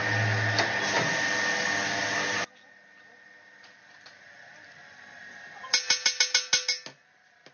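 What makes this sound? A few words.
power tool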